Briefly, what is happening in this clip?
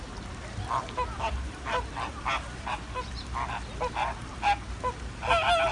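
A flock of American flamingos calling.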